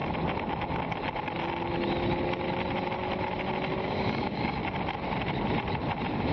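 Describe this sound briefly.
Wind rushing over a camera mounted on a moving vehicle, with an engine drone underneath that shifts in pitch a few times.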